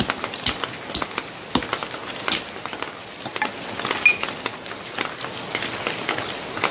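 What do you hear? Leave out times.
A stone tool striking wood.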